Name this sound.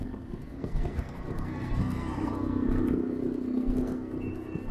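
footsteps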